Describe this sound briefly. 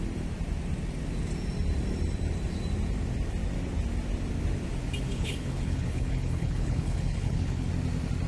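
Steady low road-and-traffic rumble heard from the open bed of a moving pickup truck, with city vehicles passing.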